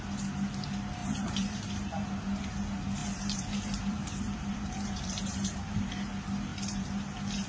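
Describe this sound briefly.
Tap water running and splashing as hands are rinsed under an ablution tap, with frequent small drips and splashes throughout, over a steady low hum.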